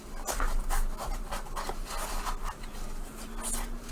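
A card box being slid out of its sleeve by gloved hands: faint scraping and rubbing, with a few light clicks, the sharpest about half a second in.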